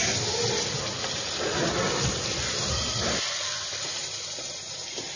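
Chicken and ground spice paste frying in oil in a pan over high flame: a faint, steady sizzle that grows quieter about three and a half seconds in.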